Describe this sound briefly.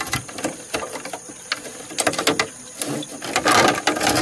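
Irregular clicking, knocking and clattering of hand work, with a few louder clusters of knocks.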